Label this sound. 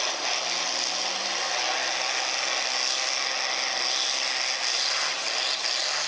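tractor engine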